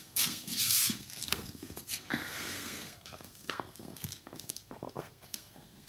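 Irregular scratching and scraping from a kitten playing with a plastic ball on a wooden floor: claws and paws on the ball and floorboards, with one sharp tap near the end.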